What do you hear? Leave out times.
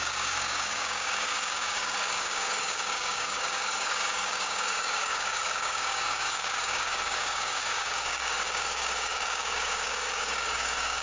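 Reciprocating saw cutting steadily through a rusted, seized steel U-bolt on a Ford F450 leaf spring, with a continuous high-pitched metal-cutting rasp. The bolt is under heavy spring tension.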